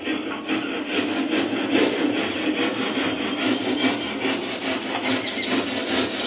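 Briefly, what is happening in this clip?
Paint roller on an extension pole rolling over a wall, a steady scratchy rubbing.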